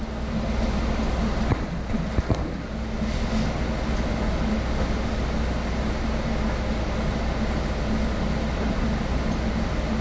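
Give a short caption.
Steady drone of a shuttle bus travelling at speed, heard from inside the cabin: engine and tyre rumble with a low hum and a few small clicks.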